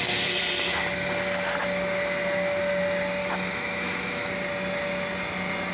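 Steady machine hum with a constant whining tone over a noisy rush, with a couple of faint clicks.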